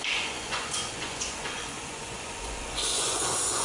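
A few faint clicks of chopsticks against bowls, then, about three seconds in, a drawn-out, rising slurp as hot broth is sipped from a bowl.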